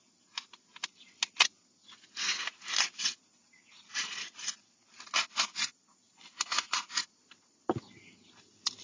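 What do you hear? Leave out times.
Polystyrene foam block being handled, scraped and broken apart by hand: irregular bursts of squeaky crackling and sharp snaps, heaviest in two stretches, over a faint steady high-pitched tone.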